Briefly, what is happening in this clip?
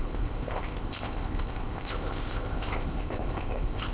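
Close-miked chewing and lip-smacking of grilled yellow croaker and rice, with many small wet clicks.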